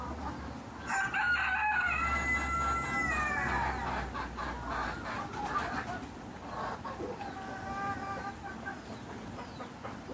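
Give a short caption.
A rooster crowing.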